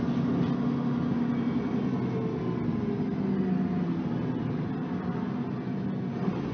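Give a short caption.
Dennis Trident double-decker bus engine working hard, heard from inside the upper deck, its pitch rising and falling several times as the bus accelerates and the automatic gearbox changes gear.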